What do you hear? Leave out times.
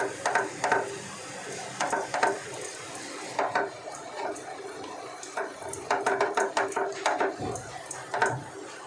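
Spatula stirring and scraping milk and milk powder in a nonstick frying pan, in repeated short runs of scraping strokes, as the mixture cooks down into instant mawa.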